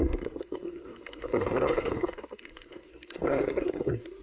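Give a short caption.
Muffled, uneven water sloshing and gurgling heard through an underwater camera housing, with scattered knocks as the diver moves.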